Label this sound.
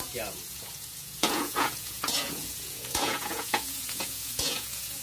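stir-frying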